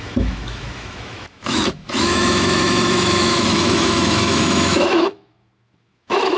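Cordless drill with a hole saw cutting through plywood: after a sharp knock, a short trigger blip, then the drill runs steadily for about three seconds and stops. It starts up again near the end.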